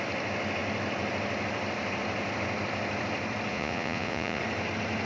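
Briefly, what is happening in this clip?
Caterpillar 3508 V8 diesel engine running steadily at about 1,500 rpm.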